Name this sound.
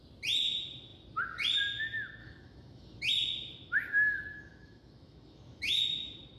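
bird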